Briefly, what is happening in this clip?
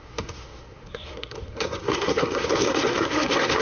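Craft materials being handled on a desk mat: a pair of scissors set down with a thump.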